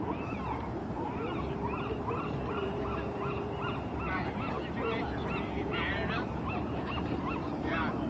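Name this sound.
bird flock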